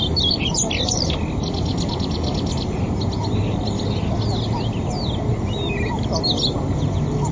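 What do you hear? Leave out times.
Male Siberian rubythroat singing: repeated high phrases of quick, varied warbling and trills with short pauses between them, over low steady background noise.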